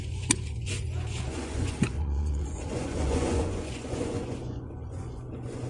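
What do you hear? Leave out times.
Rustling and scraping as wheat grain is scooped by hand from a plastic bag into small clay pots, with scattered light clicks of the pots being handled.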